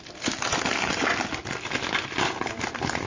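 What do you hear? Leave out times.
Foil wrapper of a Panini FIFA 365 trading-card packet crinkling and crackling as it is handled and opened.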